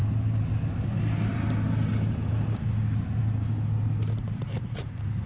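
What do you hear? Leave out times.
Mobility scooter's electric drive motor running with a low hum that steps up and down in pitch, over scattered scrapes and knocks.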